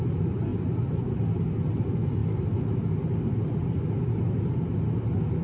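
Steady low rumble of an Airbus A350-1000 airliner in flight, heard inside the cabin: engine and airflow noise.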